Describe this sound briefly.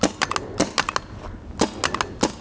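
Paintball markers firing.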